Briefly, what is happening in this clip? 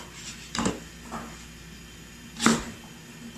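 Chef's knife slicing through peeled chayote and knocking on a plastic cutting board: six separate cuts at uneven intervals, each a short knock.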